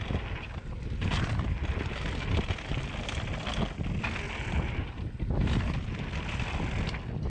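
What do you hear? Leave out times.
Mountain bike ridden fast down a dirt singletrack: wind buffeting the camera's microphone.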